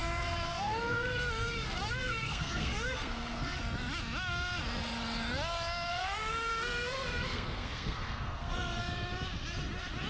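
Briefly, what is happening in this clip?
Novarossi nitro engine of a Kyosho Inferno MP10 buggy revving hard as it is driven, its pitch climbing with each burst of throttle and dropping back.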